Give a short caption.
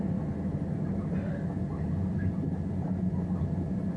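Interior running noise of a c2c Class 357 Electrostar electric multiple unit under way: a steady rumble of wheels on rail with a faint steady whine over it.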